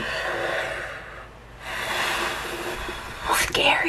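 A person's soft, breathy whispered muttering, with a short pause partway through.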